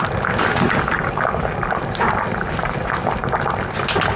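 Doenjang jjigae (Korean soybean-paste stew) boiling in a steel pot, its bubbles popping and blipping irregularly, several pops a second.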